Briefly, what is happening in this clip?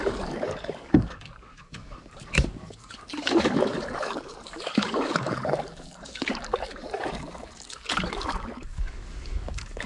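Canoe paddle strokes in salt water.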